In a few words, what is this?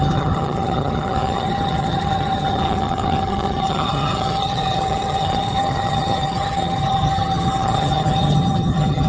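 eFoil motor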